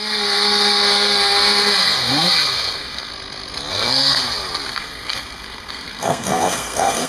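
Chainsaw running at high revs cutting spruce, its engine pitch dipping and recovering twice as the chain loads up in the wood.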